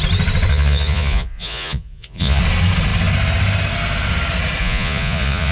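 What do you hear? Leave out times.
Cordless drill driving a hole saw through chipboard loft flooring, cutting steadily with a wavering whine.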